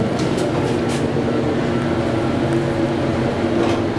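ThyssenKrupp elevator car travelling between floors, heard from inside the cab: a steady running hum with a low drone. A single click near the end.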